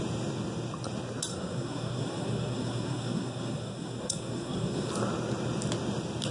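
Small relay on a water level controller module clicking three times, a few seconds apart, each click sharp and short. It is switching a lamp on and off as the probe wires touch and leave the water.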